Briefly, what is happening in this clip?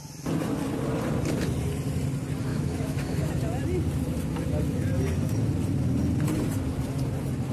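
A vehicle engine idling steadily close by, with people talking over it.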